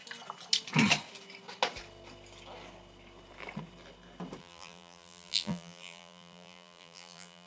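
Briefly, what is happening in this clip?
Close-up eating sounds of noodle soup: sipping and slurping broth, with several short sharp clicks of a utensil against a bowl.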